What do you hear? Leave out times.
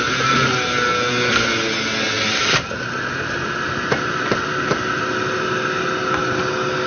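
Electric juicer motor running steadily while juicing fruit and vegetables.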